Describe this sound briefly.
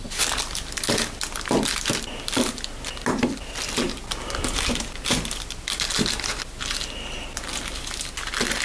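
Small plastic accessory bags and cardboard packaging crinkling and rustling as they are handled, in irregular crackles with louder clusters here and there.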